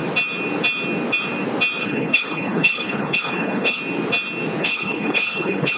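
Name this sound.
hammer on anvil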